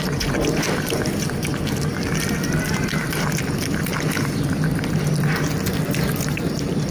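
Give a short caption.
A piglet and a baby monkey eating noodles from a tray: many quick wet chewing and smacking clicks over a steady low hum, with now and then a faint high squeak.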